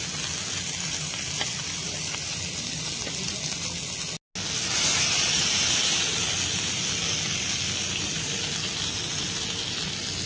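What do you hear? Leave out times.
Beef steaks sizzling steadily on a hot teppanyaki griddle.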